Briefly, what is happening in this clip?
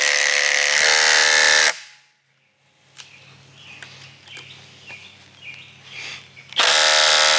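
Cordless drill driving a long screw into a tough oak slab, its motor whining at a steady pitch.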